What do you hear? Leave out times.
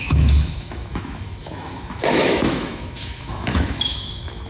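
Tennis rally in an indoor hall: sharp racket-on-ball hits.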